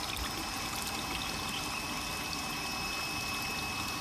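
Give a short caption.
Steady trickle of water from a fish-farm gravel filter's outflow. The flow is weak because the filter beds are clogged.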